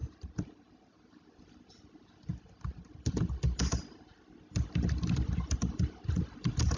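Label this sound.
keyboard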